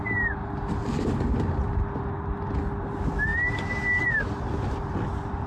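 Two clear whistled notes about four seconds apart, each lasting roughly a second: the pitch rises a little, holds, then drops off at the end. A faint steady hum runs underneath.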